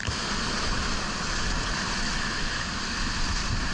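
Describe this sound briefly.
Whitewater rapids rushing and splashing steadily around a kayak, with a few short low thumps.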